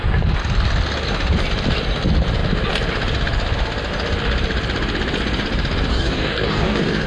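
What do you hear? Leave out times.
Wind buffeting the microphone in gusts: a low rumble that rises and falls unevenly.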